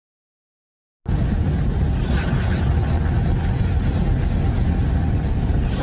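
Dead silence for about a second and a half, then a steady, dense rumbling noise with hiss above it starts abruptly: an eerie space-style ambience offered as the sound of a planet or moon.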